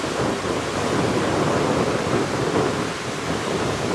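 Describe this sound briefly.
Surf breaking and washing on a beach.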